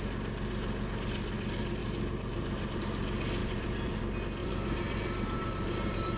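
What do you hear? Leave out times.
Diesel locomotives at the head of a BNSF empty coal train working hard up a grade: a steady, loud engine drone with deep, even low tones.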